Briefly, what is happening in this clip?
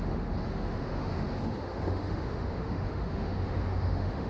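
Wind buffeting the microphone over small surf waves washing against shoreline rocks, as a steady rushing noise with a low rumble.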